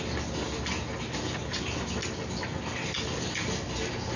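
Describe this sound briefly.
A person eating noodles with chopsticks: a scattered handful of light clicks and smacks from chewing and the chopsticks, over a faint steady background hum.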